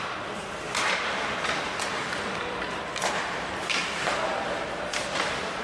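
Ice hockey play on a rink: several sharp clacks of sticks and puck and the scrape of skate blades on the ice, about six in all, the loudest about half a second in and about three and a half seconds in, over a steady arena hum.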